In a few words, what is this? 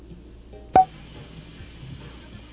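typing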